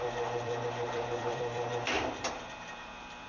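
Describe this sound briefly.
Laundromat machine running with a steady hum and a slight rhythmic pulse.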